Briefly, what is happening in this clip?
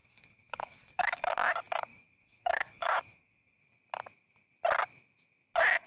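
Frogs or toads croaking: short calls repeated irregularly, often in quick runs of two or three, with brief gaps between runs. A faint, steady high tone runs underneath.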